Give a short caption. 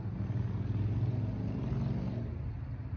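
A motor vehicle passing on the road.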